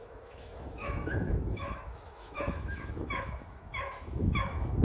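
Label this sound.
dog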